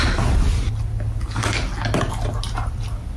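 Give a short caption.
Fox red Labrador chewing a small treat taken from a hand, heard as faint scattered clicks.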